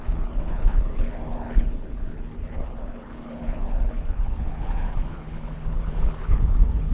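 Aircraft engines running at the airfield: a loud, uneven low rumble with a steady hum over it.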